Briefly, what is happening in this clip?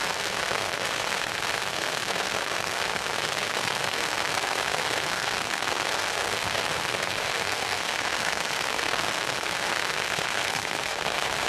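A brick of thousands of firecrackers going off at once. The bangs come so fast that they merge into one unbroken, dense crackle, steady in loudness throughout.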